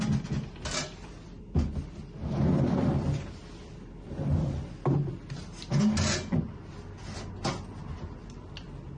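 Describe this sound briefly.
Handling noise from assembling a stainless-steel waffle maker: the metal unit is tilted and moved on the table while its rubber feet are screwed on, giving irregular clicks, knocks and brief scraping.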